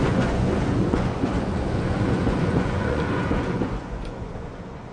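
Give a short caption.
Trams running on city rails.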